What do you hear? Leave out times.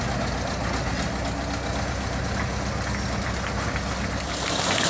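Ruston 48DS diesel shunting locomotive's two-cylinder engine running with a steady low rumble as the locomotive moves off slowly.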